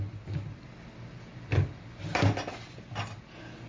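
A large metal cooking pot full of drained spaghetti being handled and set down on a tiled counter: a series of separate clunks and knocks of metal, the loudest a little past halfway.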